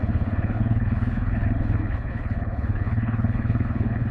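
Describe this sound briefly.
Quad bike (ATV) engine running steadily as it rides along.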